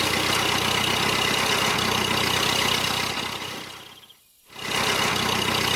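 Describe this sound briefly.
Tractor engine running steadily with a rapid ticking beat.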